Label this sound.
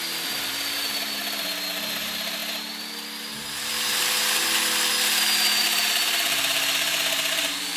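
domino joiner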